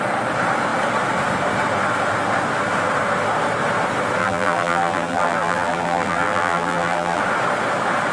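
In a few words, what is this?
lottery machine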